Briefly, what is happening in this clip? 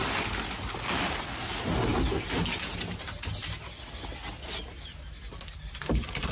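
Packaging being handled: the cardboard box knocks and scrapes as it comes off a new washing machine.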